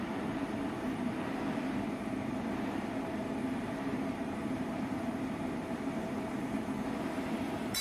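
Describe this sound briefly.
Steady kitchen hum and rumble while broccoli simmers in a little water in a stainless steel pan on a gas hob.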